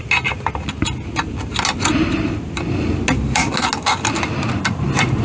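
Irregular light metallic clicks and taps of a screwdriver tip prodding at a stuck exhaust valve collet inside a valve spring compressor, working it loose from the spring plate. The sharpest click comes a little past halfway.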